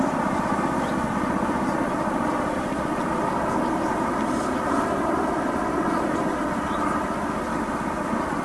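Steady mechanical hum with several steady tones over a low rumble, unchanging throughout.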